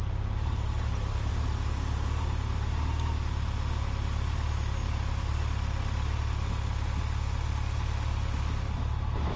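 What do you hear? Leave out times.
Strong gusty wind buffeting the microphone of a moving vehicle, a loud, steady low rumble over road and engine noise.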